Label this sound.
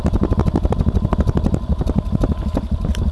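motorcycle engine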